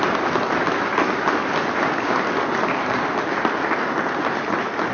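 Audience in a hall applauding steadily: dense clapping from many hands.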